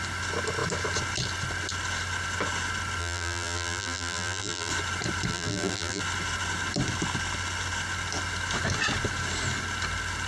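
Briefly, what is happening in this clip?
Small handling clicks, taps and scrapes as a smartphone battery is fitted into, pressed down in and lifted back out of an opened phone's frame.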